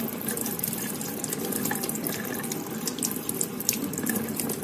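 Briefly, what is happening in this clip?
Kitchen tap running steadily into a stainless steel sink, the stream splashing over a mesh coffee filter as it is rinsed by hand.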